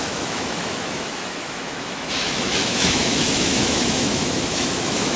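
A steady rushing noise with no distinct events, louder from about two and a half seconds in.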